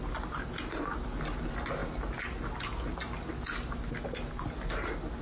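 Chewing of red-braised pork belly (hong shao rou), with wet mouth clicks at irregular intervals.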